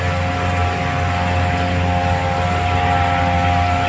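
Power sprayer's small petrol engine running steadily at speed: a constant low hum with a higher whine over it.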